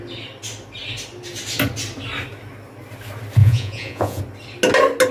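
A wet paste spluttering in short crackly bursts as it is ladled into hot ghee in an aluminium pot. A metal ladle knocks against the pot partway through and again, louder, a few times near the end.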